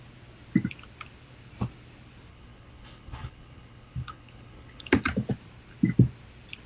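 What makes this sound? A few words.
computer keyboard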